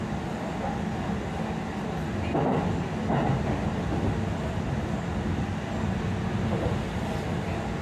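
Running noise of a JR Central 315 series electric train, heard from inside the car while moving: a steady rumble of wheels on rail. Two louder knocks come about two and a half and three and a half seconds in.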